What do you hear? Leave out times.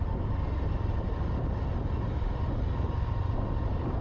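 Steady low rumble of a vehicle moving along a road, with road noise and a few brief higher-pitched sounds.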